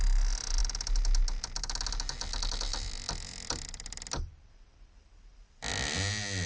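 Wooden door creaking on its hinge as it swings shut: a run of clicks that start sparse and speed up into a dense rattle, cutting off abruptly about four seconds in. After a short near-silence, a wavering tone starts near the end.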